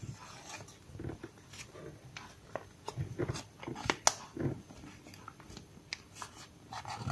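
Origami paper crinkling and rustling between the fingers as it is folded and creased, in scattered soft crackles with one sharper crackle a little past the middle.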